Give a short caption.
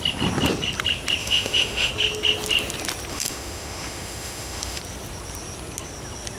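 A wet cast net and freshly caught fish being handled by hand: scattered rustles, taps and flaps.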